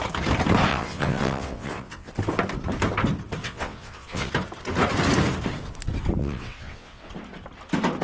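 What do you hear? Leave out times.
Corrugated tin sheets scraping and clattering as they are pulled back and folded over off a pile, with irregular metallic knocks and rasps.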